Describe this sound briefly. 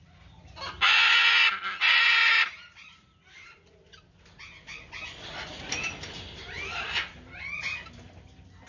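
Macaws squawking: about six loud, harsh screeches, mostly in pairs. Other birds keep up short, quick calls in between.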